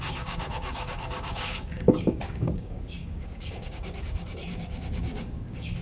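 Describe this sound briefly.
Hand wet-sanding of a polycarbonate headlight lens with sandpaper: quick, steady back-and-forth rubbing strokes that scour off an old coat of varnish.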